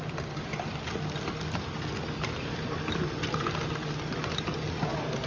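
Lego Technic Great Ball Contraption modules running: a steady motor hum under a constant patter of small plastic clicks and clatters from gears, lifts and balls.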